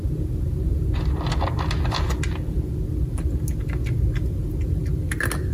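A cat eating dry kibble from a plastic feeder bowl: faint crisp crunches and kibble clicks, a run of them about half a second in, scattered single ticks after, and a short cluster near the end.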